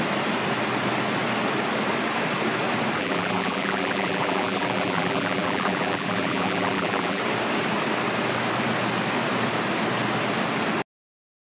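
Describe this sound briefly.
Creek water rushing steadily down a small rocky cascade.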